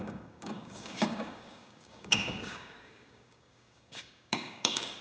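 Screwdriver prying at the stapled metal end cap of a cardboard shipping tube: a series of sharp, irregular metallic clicks and knocks, the loudest at the start, with a short lull about three and a half seconds in.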